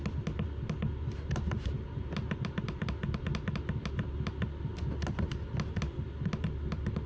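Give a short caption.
Rapid, irregular clicks of the buttons on a Chinese diesel heater's control panel, pressed over and over to scroll a digit while entering the settings password, over a low steady hum.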